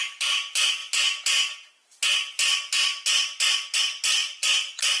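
Hammer blows on a socket held against a freeze plug, driving the plug into the engine block's core hole: a quick, even run of ringing metal-on-metal strikes, about three a second, with a brief pause just under two seconds in.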